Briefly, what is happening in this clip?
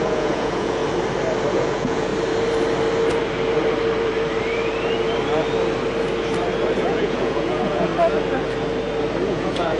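A steady, loud engine drone with a constant hum holds throughout, under the murmur of a crowd's voices.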